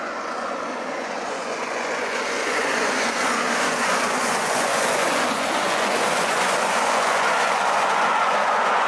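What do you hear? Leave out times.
Mainline steam locomotive approaching at speed with its train of coaches, growing steadily louder.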